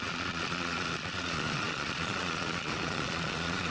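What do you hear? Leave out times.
Motorcycle engine running at highway speed under steady wind rush on the onboard camera's microphone.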